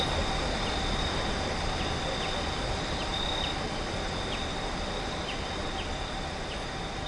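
Outdoor insects chirring in the background, a steady high-pitched trill over faint low ambient noise, slowly fading out.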